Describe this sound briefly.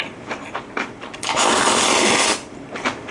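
Instant ramyeon noodles slurped loudly.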